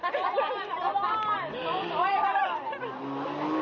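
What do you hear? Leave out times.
Several people talking and laughing over one another.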